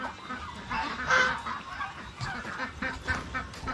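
Domestic waterfowl calling with harsh honks. The loudest honk comes about a second in, followed by a run of short, quick calls near the end.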